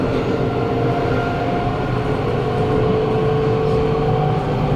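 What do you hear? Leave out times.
Kawasaki Nippon Sharyo C751B metro train heard from inside the carriage. Its traction motors give a strong robotic whine in several slowly rising tones as it picks up speed.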